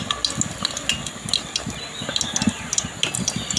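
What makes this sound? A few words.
frying oil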